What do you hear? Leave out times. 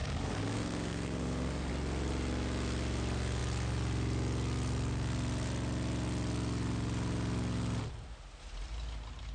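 An 800-horsepower monster truck's engine revving hard at full throttle while its 66-inch tires spin in deep mud, trying to back out of the bog.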